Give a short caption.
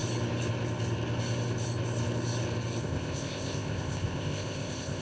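Steady drone of a towing boat's inboard engine running at constant wakesurf speed, with the rush of the churning wake water under it.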